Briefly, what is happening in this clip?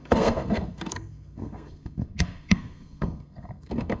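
Handling and movement noise.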